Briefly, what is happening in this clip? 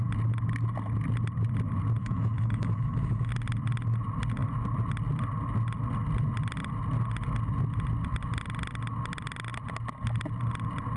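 Wind rushing over a handlebar-mounted camera's microphone on a fast bicycle descent, mixed with tyre and road rumble through the mount; loud and steady.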